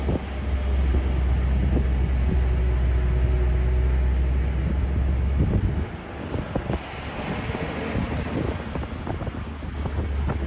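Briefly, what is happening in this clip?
Road vehicle travelling: a steady low rumble of engine and road, with frequent rattles and knocks and some wind on the microphone.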